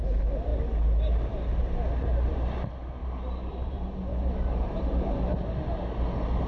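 Wind rumbling on the microphone over an open training pitch, with faint voices. A single sharp thud of a football being kicked comes about three seconds in.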